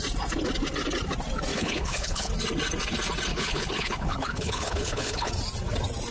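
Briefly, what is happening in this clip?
Close-miked ASMR mouth sounds: a continuous dense crackle of wet clicks, lip smacks and sucking, including a round hard candy on a stick being sucked.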